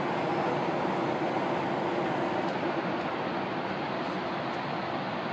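Steady cabin noise inside a jet airliner in flight: the even rush of engines and airflow.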